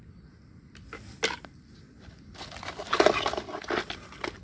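Hands moving in a basin of muddy water with plastic toys: two short sharp knocks about a second in, then a longer stretch of irregular splashing and rustling in the second half.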